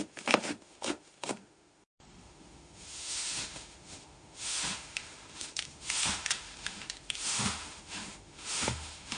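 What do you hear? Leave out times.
Hands squeezing and kneading a thick, fluffy slime, giving dense, crackling pops and clicks as air pockets are pressed out.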